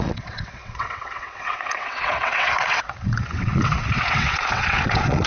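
Mountain bikes riding over a rocky trail: tyres crunching on stones and gravel, with irregular knocks and rattles from the bikes.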